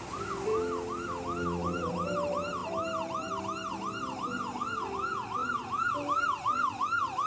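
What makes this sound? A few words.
siren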